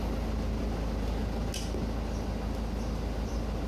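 Steady low background rumble, with one sharp click a little before the middle.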